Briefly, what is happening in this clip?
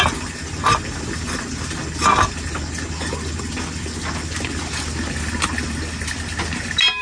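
Steel hoe chopping into packed red soil, one strike at a time.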